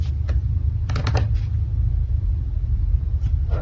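A few light clicks from the Dell Inspiron 3511 laptop's keys and touchpad, with a quick cluster of them about a second in, over a low steady hum.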